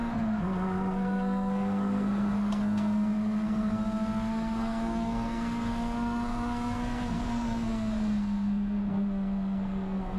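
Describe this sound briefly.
Toyota Vios race car's 1NZ four-cylinder engine at racing speed.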